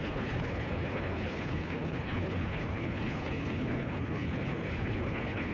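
Passenger train running across a steel girder bridge, heard from aboard: a loud, steady rumble and rattle of wheels on the rails.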